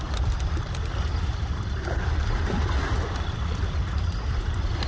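Wood bonfire burning, with a few sharp crackles and pops from the logs, over a steady low rumble of wind on the microphone.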